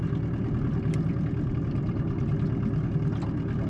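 A boat's outboard motor running steadily while trolling, a low, even drone.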